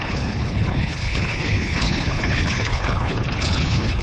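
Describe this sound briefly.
Wind buffeting an action camera's microphone and mountain-bike tyres rolling over dirt and dry leaves on a fast descent, with sharp knocks and rattles from the bike over bumps and a jump.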